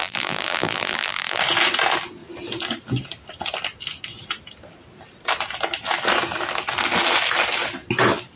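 Plastic bead packaging crinkling and rustling as it is handled. There are two dense spells, one at the start and one from just past the middle, with lighter clicks between.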